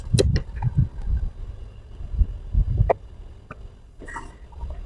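Close-miked eating: sharp wet mouth clicks and chewing, with short low bumps scattered irregularly.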